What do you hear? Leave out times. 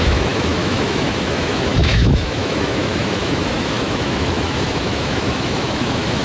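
Steady rush of a small waterfall pouring over rocks into a stream.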